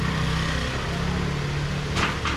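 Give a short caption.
Light truck's engine idling with a steady low rumble, with a few sharp knocks from foam boxes being handled at the truck.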